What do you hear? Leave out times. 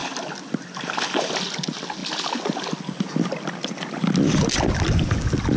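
Shallow river water sloshing and splashing around a wading angler, with wind rumbling on the microphone in stretches.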